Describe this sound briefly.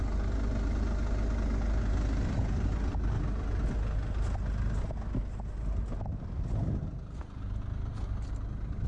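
Mercedes Sprinter 310's four-cylinder diesel engine idling steadily.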